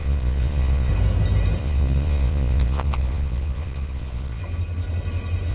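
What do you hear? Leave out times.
Diesel freight locomotive rumbling steadily as the train approaches slowly, with the nearby grade-crossing signal bell ringing faintly.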